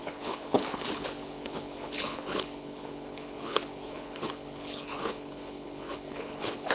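Close-miked chewing of frost shavings: irregular crisp crunches and clicks, a few every second, over a steady low hum.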